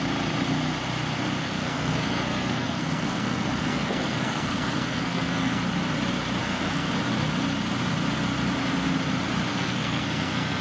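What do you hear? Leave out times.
Small gas engine of a Norwood Frontier OS-27 manual bandsaw mill running under load as its band blade cuts lengthwise through a log: a loud, steady engine drone with saw noise.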